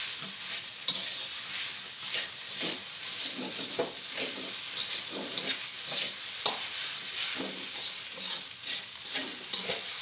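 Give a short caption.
Fried rice sizzling in a metal wok as a spatula stirs and scrapes it.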